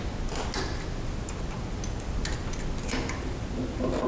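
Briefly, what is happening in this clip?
Allen wrench clicking against the socket-head bolts that hold a hydraulic valve to its subplate as they are turned in by hand.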